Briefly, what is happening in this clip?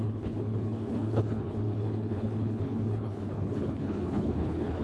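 Twin Volvo Penta D6 diesel engines with Duoprop drives running flat out through a full-speed turn, a steady drone under loud rushing wind noise on the microphone.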